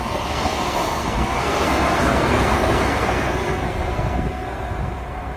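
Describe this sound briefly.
InterCity 125 high-speed train, a diesel set with Class 43 power cars, passing on the platform line with wheels clattering over the rails.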